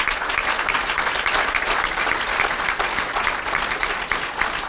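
Audience applauding, with one set of close hands standing out at about three claps a second; the applause thins out near the end.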